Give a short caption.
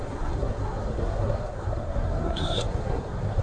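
Honda Hornet 160R motorcycle riding along a road: its single-cylinder engine runs steadily under a dense rumble of wind over the camera microphone, with road traffic around it.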